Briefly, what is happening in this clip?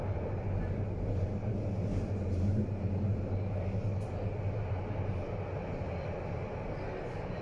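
BVG A3L71 U-Bahn train running, heard from inside the passenger car.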